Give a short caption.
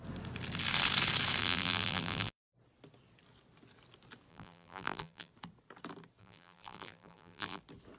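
Slime being worked by hand.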